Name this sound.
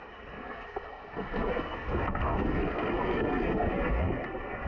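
underwater water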